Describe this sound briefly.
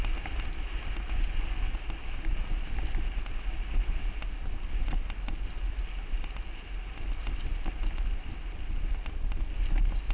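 Two huskies running in harness, their footfalls rapid and rhythmic on a packed dirt trail, as they pull a bike whose tyres roll and rattle over the ground. A strong low rumble of wind buffets the handlebar microphone throughout.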